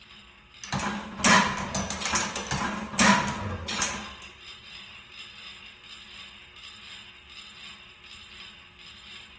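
Schleicher Bros atmospheric Otto & Langen free-piston engine taking one working stroke: a loud burst of rattling clatter lasting about three seconds, starting about half a second in, with two loudest moments. It then runs quietly on its flywheel without firing, as its hit-and-miss governor skips firings.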